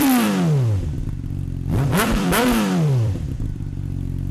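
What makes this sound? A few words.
motorcycle exhaust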